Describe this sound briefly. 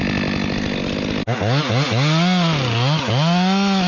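Two-stroke chainsaw cutting through a tree trunk, its engine running steadily under load.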